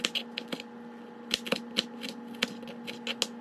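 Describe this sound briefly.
Kitchen knife chopping green beans and red onion on a wooden cutting board: sharp taps of the blade striking the board.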